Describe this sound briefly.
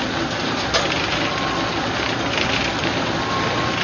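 Sawmill's large circular head saw spinning with the mill's power running, a steady mechanical din.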